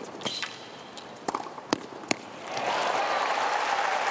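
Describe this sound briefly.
Tennis ball struck and bouncing on a hard court in a rally.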